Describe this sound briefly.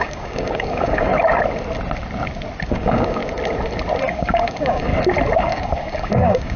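Muffled underwater noise picked up by a submerged camera while snorkelling: water moving and gurgling, with irregular knocks and clicks throughout.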